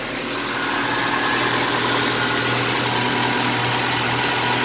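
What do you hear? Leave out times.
Honda Civic EF's four-cylinder engine idling steadily on a newly fitted aftermarket TD68 distributor.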